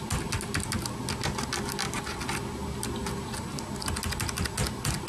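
Keys on an EPSON Direct Endeavor NY40S laptop keyboard (Backspace, Insert and Delete area) pressed one at a time: irregular light clicks, with a quick run of them near the end. These keys sound normal to the tester.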